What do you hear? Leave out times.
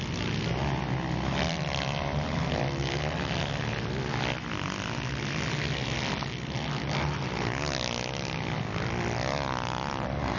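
Several motocross dirt bikes racing on a dirt track, their engines revving up and down as they corner and jump. The sound is loud and continuous, with the engine notes overlapping and rising and falling throughout.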